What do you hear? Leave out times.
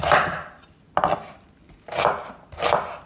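Chef's knife chopping onion on a wooden cutting board.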